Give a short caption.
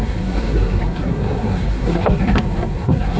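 Steady low wind rumble on the microphone while a crab pot rope is hauled hand over hand into a kayak.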